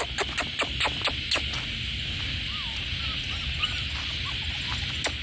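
Quick footsteps crunching on a wet gravel dirt track, about four a second, for the first second and a half and again near the end. Beneath them runs a steady drone of insects, with a few faint chirps in the middle.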